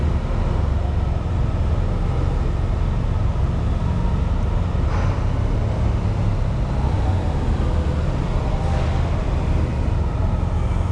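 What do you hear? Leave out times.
Motorcycle engine running at low speed as the bike creeps forward, a steady deep rumble.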